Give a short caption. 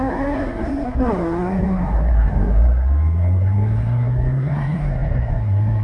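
MGB GT's four-cylinder engine heard from inside the cabin, running at low revs in slow traffic.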